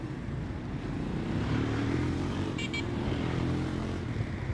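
Motorcycles running in city traffic over a steady road rumble. About one and a half seconds in, one engine revs up and then eases off over roughly two seconds. Two short high beeps come about three seconds in.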